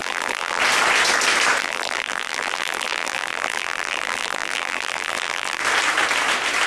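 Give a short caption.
Audience applauding.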